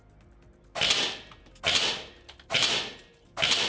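Seneca Aspen .25-calibre PCP air rifle fired four times in quick succession, about a second apart. Each shot is a sharp crack that fades over about half a second.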